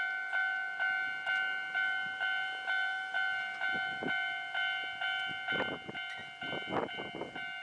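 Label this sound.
crossing bell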